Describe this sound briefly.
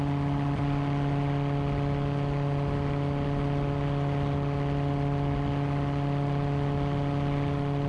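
Gyroplane engine and pusher propeller running at a steady speed on the ground: a constant drone with a strong low hum and several steady higher tones above it, never rising or falling.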